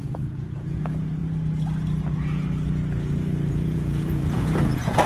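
Cub Cadet utility vehicle's engine running steadily as it drives toward the listener, slowly growing louder, with a short loud rush of noise near the end as it comes close.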